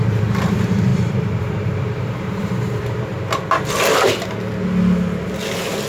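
Clicks and knocks of a Makita miter saw being handled, with its motor not running: a couple of sharp clicks, then a louder knock about four seconds in as the saw is shifted, and a brief scrape near the end. A steady low hum runs underneath.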